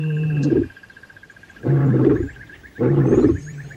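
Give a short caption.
Lion roaring.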